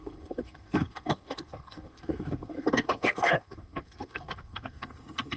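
Small metal bar clamps clicking and clattering as they are put on and tightened around a freshly glued wooden assembly, with light knocks of wood and metal parts. The clicks come irregularly, with the loudest cluster about three seconds in.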